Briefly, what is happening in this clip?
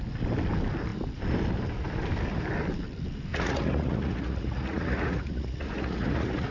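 Mountain bike riding down dirt singletrack: wind buffeting the action camera's microphone over the rumble of knobby tyres on dirt, with scattered sharp clicks and rattles.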